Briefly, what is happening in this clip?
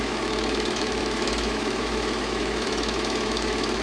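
Super 8 film projector running: a steady mechanical whir and rapid clatter of the film transport, unchanging throughout.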